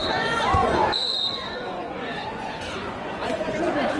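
Referee's whistle: a short blast at the start and a longer one about a second in, stopping the wrestling action, over shouting from the crowd. After the second blast the crowd noise drops to a lower murmur.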